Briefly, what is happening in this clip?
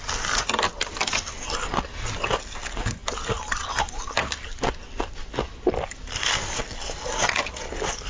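Close-miked crunching and scraping of teeth biting and chewing hard ice, crisp crackles in quick irregular clusters.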